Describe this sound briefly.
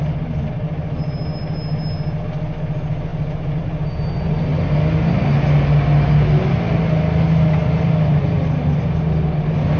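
Scania L94UB bus's 9-litre five-cylinder diesel engine running under way, heard from inside the bus. Its pitch rises and falls a few times as the bus pulls up through the gears and eases off.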